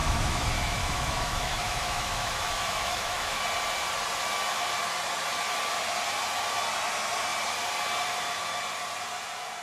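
A steady rushing hiss with a few faint high held tones, slowly fading away near the end: a sound-design noise effect in a film soundtrack.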